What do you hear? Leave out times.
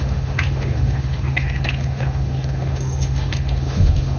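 A cat chewing wet food, faint quick clicks of eating.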